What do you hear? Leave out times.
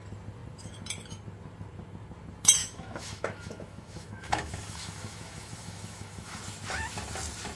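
Steel spatula scraping and clinking against an iron tawa as a roti is pressed and turned, in scattered short scrapes with a steady low hum under them.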